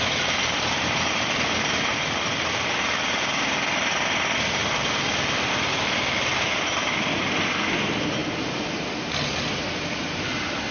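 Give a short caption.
Angle grinders cutting steel bar, a loud, steady high whine over dense grinding noise that carries on almost without a break.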